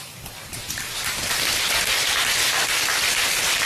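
Audience applauding: a dense patter of many hands clapping that swells in over the first second and then holds steady.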